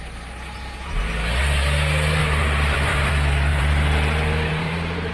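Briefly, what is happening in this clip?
A car going past.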